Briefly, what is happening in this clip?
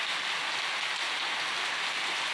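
Steady rainfall: an even hiss of rain on a surface, with scattered single drops ticking a little louder here and there.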